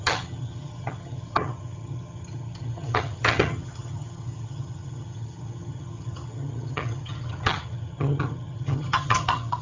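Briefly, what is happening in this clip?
Hard plastic parts of a Geberit concealed-cistern ball cock (fill valve) clicking and knocking against each other and the ceramic basin as they are handled, in scattered bunches of short clicks. Under them runs a steady low hum.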